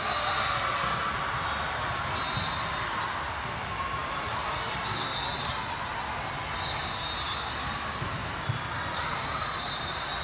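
Indoor volleyball gym din: a steady background of many voices in a large hall, with sharp ball smacks about every three seconds, the loudest near the end, and short high-pitched tones coming and going.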